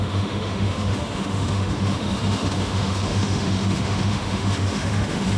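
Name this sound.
combine harvester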